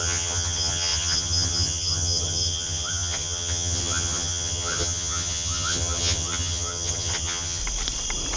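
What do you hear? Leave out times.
Night insects, such as crickets, trilling steadily in several high-pitched layers, some in even pulsing chirps. Low thumps and rustling from handling close by come through now and then.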